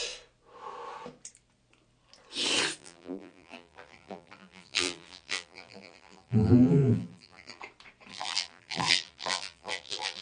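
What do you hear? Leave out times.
Close-miked chewing of a mouthful of gyudon (beef and rice with kimchi), with wet mouth noises and irregular crackling, and the spoon scraping the paper bowl.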